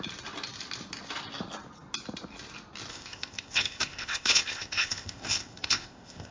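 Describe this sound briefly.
Coins clinking and clicking as quarters are picked out of a clear plastic piggy bank and set down in stacks on a tabletop: a quick, irregular run of sharp metallic clicks.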